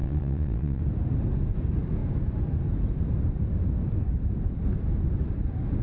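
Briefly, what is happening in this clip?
Boeing 747-8F freighter's four GE GEnx jet engines running at idle while the aircraft stands still, a steady low rumble mixed with wind buffeting the microphone.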